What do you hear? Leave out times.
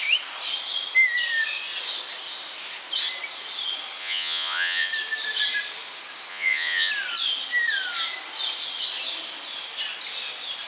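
Snowy-crowned robin-chat singing: a continuous run of varied short, rapid high chirps and trills, broken by lower slurred, falling and rising whistled phrases.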